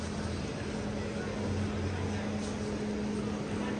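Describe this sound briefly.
Busy city street ambience: a steady wash of traffic noise with passers-by talking indistinctly.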